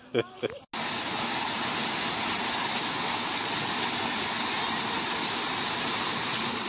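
Water rushing steadily over a series of small stepped weirs in a stone-lined canal, a constant loud splashing wash that starts abruptly about a second in, after a man's voice and a few clicks.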